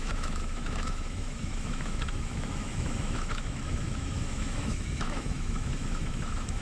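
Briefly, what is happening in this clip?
Mountain bike rolling downhill on a dirt and gravel trail: steady rumble of knobby tyres on the ground and wind on the microphone, with scattered clicks and rattles from the bike and loose stones.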